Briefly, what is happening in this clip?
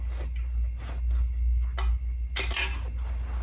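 Scattered small clicks, taps and light rattles of metal and plastic parts being handled and fitted at the rear of a Can-Am Ryker.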